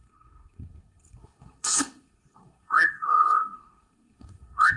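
A person whistling the same call twice, about two seconds apart: a quick rising note, then a held, slightly lower steady tone. A short hiss comes just before the first call.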